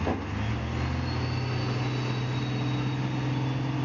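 Heavy tanker truck's diesel engine running under load as it crawls through deep mud, its pitch dipping and then climbing back within the first second or so before holding steady. A short knock sounds about a third of a second in.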